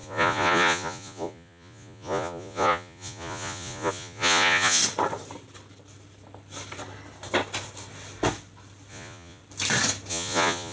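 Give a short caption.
Sheets of drawing paper being handled and shuffled: irregular rustles and scrapes.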